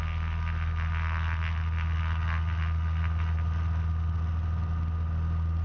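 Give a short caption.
The 135 hp engine and propeller of a Cessna 140 floatplane running hard on the water, with wind rumbling on the microphone.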